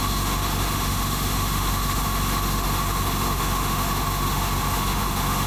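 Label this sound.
air compressor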